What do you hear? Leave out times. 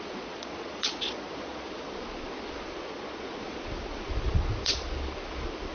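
Small wood fire being fed with sticks.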